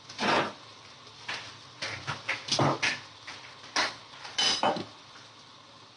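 Kitchenware being handled: about a dozen irregular knocks and clinks of dishes, pots and utensils, the sharpest a little past halfway, then stopping.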